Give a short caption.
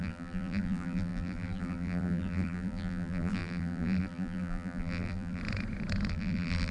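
Wind buffeting a bike-mounted camera's microphone over the rumble of bicycle tyres rolling on asphalt.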